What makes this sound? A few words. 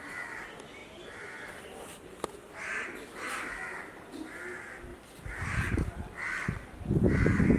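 crow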